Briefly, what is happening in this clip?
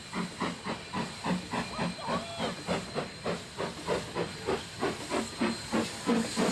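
PB15 class 4-6-0 steam locomotive working under steam, its exhaust beating in a fast, even chuff with a steady hiss of steam.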